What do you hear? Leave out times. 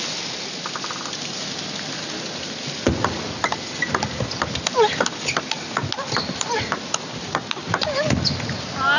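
Table tennis doubles rally.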